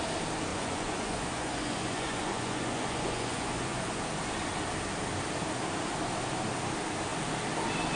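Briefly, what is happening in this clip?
Steady background noise, an even hiss with no clear tone or rhythm.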